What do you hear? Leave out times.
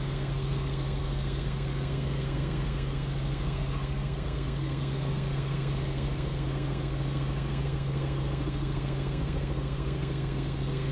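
Helicopter in flight: a loud, steady drone of engine and rotors with a strong low hum that does not change.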